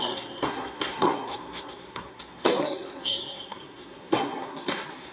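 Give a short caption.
Indoor tennis rally.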